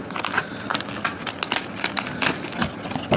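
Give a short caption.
Chocolate packaging of a Cadbury Dairy Milk Silk Heart Blush bar crinkling as hands open its gift box and handle the bar's wrapper: irregular crackles and sharp clicks that come in louder spells.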